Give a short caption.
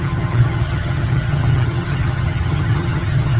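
A steady low mechanical rumble, like a running engine, holding even throughout with no bird calls standing out.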